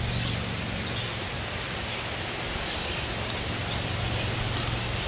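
Outdoor woodland ambience: a steady low rumble with a few faint, sharp clicks now and then.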